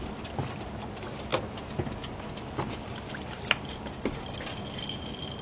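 Scattered light clicks and knocks of rod, reel and line being handled while a blue catfish is reeled in and lifted over the side of a skiff. Near the end a faint high hiss comes in.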